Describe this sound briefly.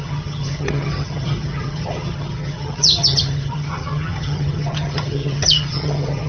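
Young crossbred canary giving short, high, falling chirp calls.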